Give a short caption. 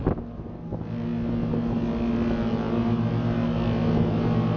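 Ship's engines running with a steady low hum.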